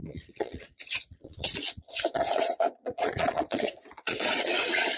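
Foam teeth being cut off a SmartBlock ICF expanded-polystyrene block: a run of irregular scratchy, rasping strokes, then a louder continuous hiss about four seconds in.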